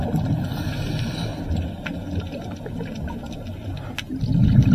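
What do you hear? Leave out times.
Scuba diver breathing through a regulator underwater.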